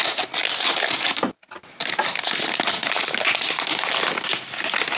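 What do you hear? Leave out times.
Shiny thick plastic blind bag crinkling as it is cut open with scissors and handled.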